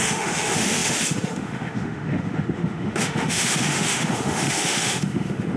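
Pop-jet fountain jets spraying up from the paving: a hiss of spray that dies away about a second in, then a sharp pop about three seconds in as the jets fire again and spray for about two seconds before cutting off.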